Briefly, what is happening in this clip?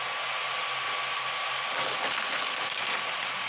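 An Ender 3D printer's cooling fan runs steadily with a thin whine.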